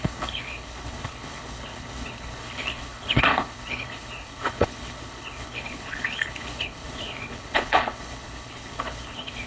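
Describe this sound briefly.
Glass clinks as spices are added to a small glass mixing bowl.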